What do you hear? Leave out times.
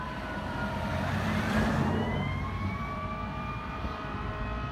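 FDNY fire apparatus sirens wailing, their pitch sweeping down and up.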